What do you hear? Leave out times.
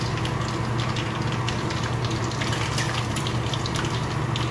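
Chicken pieces and ginger frying in hot oil in a pan: a steady sizzle with scattered sharp crackles, over a steady low hum.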